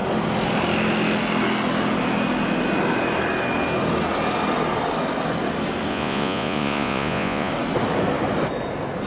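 Bombardier CRJ1000's twin rear-mounted turbofan engines at takeoff thrust as the jet lifts off and climbs away: a loud, steady rush with a high whine. The high part drops out suddenly near the end.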